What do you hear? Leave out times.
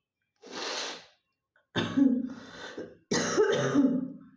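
A woman coughing and clearing her throat over and over in separate bouts with short pauses, a real chest cough as she tries to bring up phlegm.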